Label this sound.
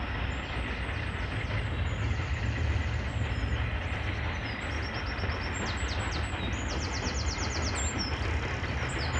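steam locomotive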